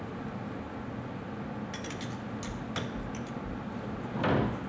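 Light metallic clicks from wheelchair tie-down and seatbelt fittings being handled: a quick cluster about two seconds in and two more before three seconds. A louder thump comes near the end.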